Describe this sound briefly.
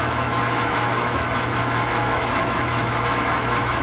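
Commercial planetary stand mixer running steadily, its motor humming with a constant pitch as the beater works the contents of its stainless-steel bowl.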